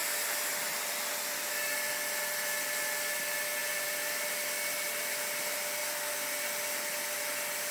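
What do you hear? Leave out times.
Pressure washer jet spraying a spinning push-bike wheel.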